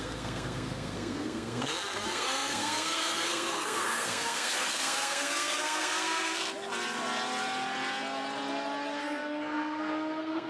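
A 1975 Chevrolet Camaro with a 6.2-litre LS3 V8 and a 2.8-litre V6 hatchback at the drag-strip start line: a low idle rumble, then about one and a half seconds in both engines go to full throttle on the launch. Their pitch climbs steadily as they accelerate away, and the sound grows more distant near the end.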